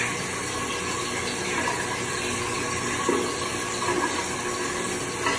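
Bathroom tap running steadily into a sink.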